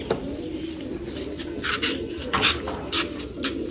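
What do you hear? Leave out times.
Domestic pigeons cooing continuously in a low, wavering chorus, with scattered sharp clicks and rattles from a wire pigeon cage being handled.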